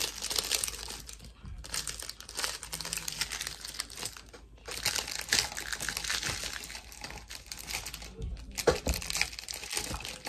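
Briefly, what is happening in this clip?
Crinkling, rustling handling noise from hands working right at the microphone, coming in irregular stretches broken by short pauses.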